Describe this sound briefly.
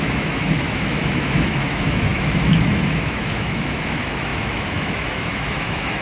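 Heavy rain falling steadily.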